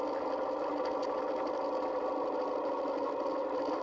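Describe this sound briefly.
Yamaha Midnight Star 1900's V-twin engine running steadily on the move, picked up by a camera mounted on the bike, its note drifting slightly up and down.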